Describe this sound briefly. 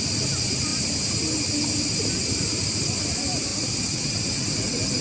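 Steady, high-pitched drone of an insect chorus, unchanging throughout.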